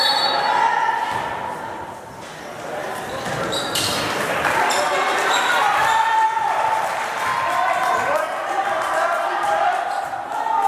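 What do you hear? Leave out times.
A high school basketball game in a gym: the ball bouncing on the hardwood floor among players' and spectators' voices in the big hall.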